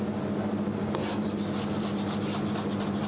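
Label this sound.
knife chopping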